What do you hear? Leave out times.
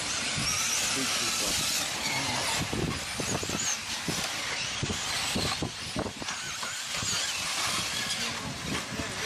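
Electric 4WD short course RC trucks racing on a dirt track: a high motor whine that rises and falls with the throttle, over tyre hiss and scattered knocks as the trucks land and hit the track.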